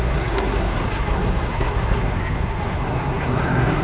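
Steady low rumble of a motor vehicle, even throughout.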